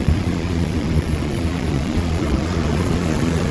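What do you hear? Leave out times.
Steady rush of wind on the microphone and sea noise aboard a boat at sea.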